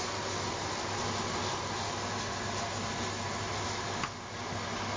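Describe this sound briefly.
Kitchen extractor hood fan running.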